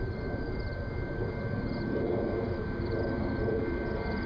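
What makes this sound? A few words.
diesel locomotive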